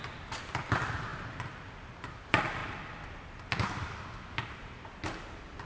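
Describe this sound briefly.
Volleyballs being hit and bouncing on a hardwood gym floor.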